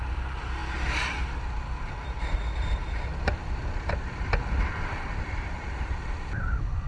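Motorcycle riding at speed: wind rumbling heavily on the microphone over the running engine, with a brief rush of hiss about one and a half seconds in and a few light clicks around the middle.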